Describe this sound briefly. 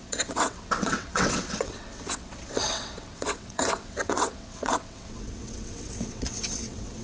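A heavy thump.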